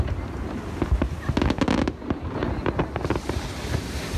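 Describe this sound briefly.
Aerial firework shells bursting.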